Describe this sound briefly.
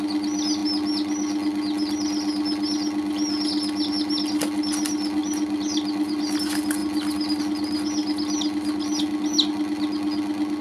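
Domestic chicks peeping: a continual string of short high peeps that fall in pitch.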